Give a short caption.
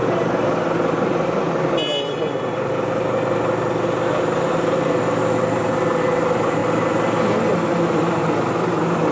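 5-axis CNC router's spindle running and milling a block of white foam: a steady whine over a constant cutting hiss.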